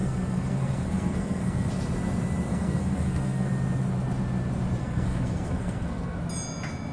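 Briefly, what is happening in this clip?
Scania L94UB bus heard from inside the saloon.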